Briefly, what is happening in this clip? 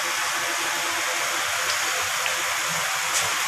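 Malpua batter deep-frying in hot refined oil in a kadai: a steady sizzling hiss with a few faint crackles.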